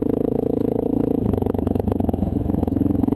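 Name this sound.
motorcycle engine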